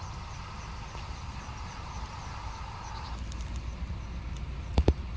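Wind buffeting the microphone in an open field of black wheat, a steady low rumble over a soft hiss. A faint high chirping repeats about four times a second through the first half. Near the end come a few sharp knocks close to the microphone.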